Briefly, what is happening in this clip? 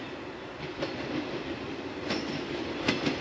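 Yellow JR West 115-series electric multiple unit, two sets coupled, approaching and running past at low speed. The running noise grows slowly.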